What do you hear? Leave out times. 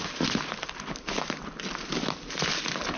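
Footsteps crunching over the dry needles, twigs and leaf litter of a pine forest floor.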